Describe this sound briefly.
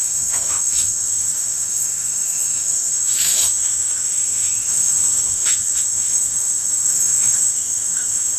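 Steady high-pitched chorus of tropical forest insects.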